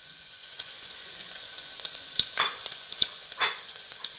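Chopped garlic and cumin seeds sizzling in hot oil in a pressure cooker: a steady crackling hiss, with a few brief scrapes of a spatula stirring them.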